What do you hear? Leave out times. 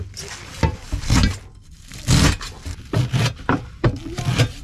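Kitchen utensils clattering and scraping in an irregular run of knocks.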